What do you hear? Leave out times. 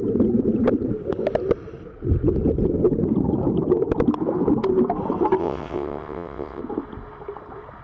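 A scuba diver's regulator exhaust bubbles heard underwater.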